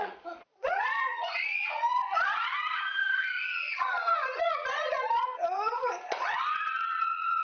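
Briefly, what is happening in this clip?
Two women shrieking and laughing in high, drawn-out cries as a raw egg is smashed on one's head.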